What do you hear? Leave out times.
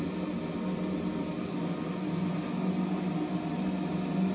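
Steady low mechanical hum.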